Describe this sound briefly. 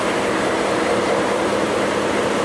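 Steady hum and hiss of a stationary Tobu Spacia electric limited-express train's onboard equipment, with a few constant tones, running on unchanged.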